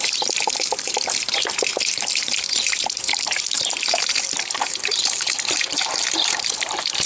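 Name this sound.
pouring water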